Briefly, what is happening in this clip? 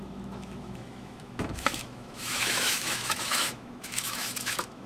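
Kitchen handling sounds: aluminium foil crinkling and the light clicks and dabs of sauce being brushed onto a foil-wrapped beef rib, over a steady low hum.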